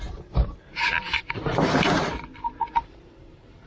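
Handling noise as a carved wooden slice is picked up and turned close to the microphone: a sharp click early on, then rubbing and scraping for about a second and a half, fading out near three seconds in.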